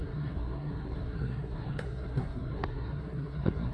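Engine of the crane lifting the building, running steadily with a low drone, with a few sharp knocks in the second half.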